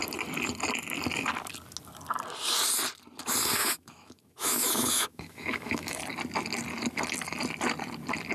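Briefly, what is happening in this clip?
Close-miked eating of jjapaghetti noodles.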